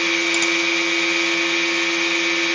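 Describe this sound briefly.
Steady electrical hum with a few fixed tones.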